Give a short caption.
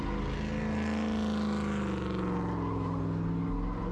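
Pickup truck's engine revving up and down hard as it spins donuts.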